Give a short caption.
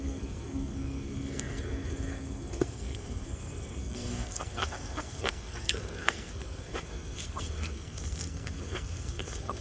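Scattered small clicks and taps of a folding multitool knife cutting up a peach by hand.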